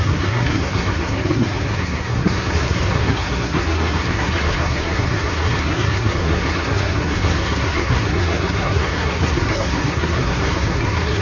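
Bowling pins crashing and scattering as a ball hits them, right at the start, then the automatic pinsetter's machinery running steadily with a continuous mechanical rumble and rattle.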